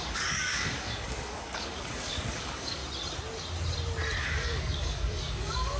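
A bird gives two short, harsh calls about four seconds apart. Fainter chirping and a low steady rumble run underneath.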